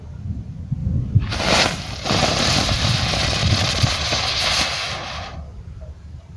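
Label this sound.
firework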